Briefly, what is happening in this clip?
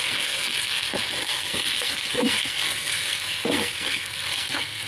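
Raw chicken pieces sizzling in hot oil in a nonstick wok with fried spices, stirred with a spatula that knocks against the pan now and then.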